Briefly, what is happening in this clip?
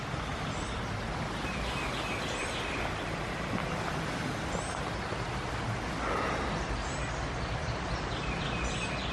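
Steady rush of a flooded creek running high and fast.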